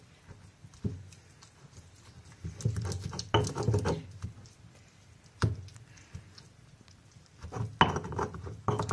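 Stone molcajete and pestle crushing and grinding tomatoes into a chile de árbol salsa: irregular bouts of wet mashing and sharp stone knocks, with short pauses between.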